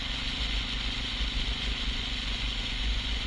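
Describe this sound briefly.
Suzuki DR650's single-cylinder four-stroke engine pulling away.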